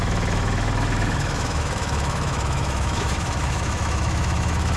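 Golf cart engine running steadily at a low, even pitch as the cart drives along a paved path.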